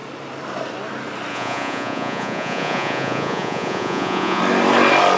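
A motor vehicle passing by, its engine growing steadily louder to a peak near the end and then starting to fade.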